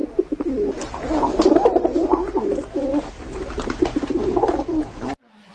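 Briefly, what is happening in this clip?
A run of different animal calls, one after another.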